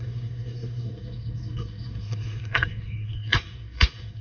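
A 4-pound hammer strikes a chisel held on a stone four times in the second half, scoring a cut line across the stone. Underneath are faint bird chirps and a low steady hum.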